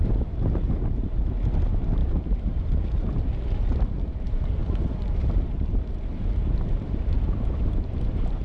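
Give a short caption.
Wind buffeting the microphone, a loud continuous low rumble.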